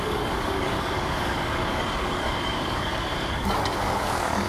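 Lifan KPR 165 motorcycle riding at speed, its single-cylinder engine under a steady rush of wind on the microphone. About three and a half seconds in, the sound grows brighter as other motorbikes come close alongside.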